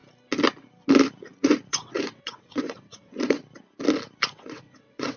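Close-up crunching and chewing of a crisp cracker with a spread on it, a crunch roughly every half second, the loudest ones in the first bites.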